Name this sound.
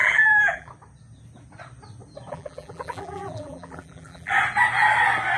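rooster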